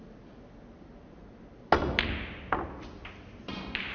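Snooker balls knocking as a shot is played: a sharp knock about halfway through, then a quick run of four or five more clicks and knocks as the cue ball comes off the cushions.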